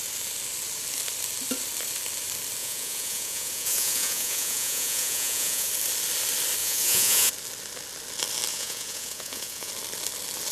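Thin slices of beef tongue sizzling on a wire grill net over charcoal in a shichirin, a steady hiss that grows louder about three and a half seconds in and drops back near seven and a half seconds in.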